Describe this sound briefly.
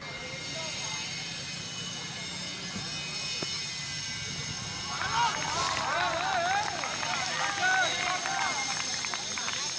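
Indistinct voices of several people chattering and calling out over a steady hiss.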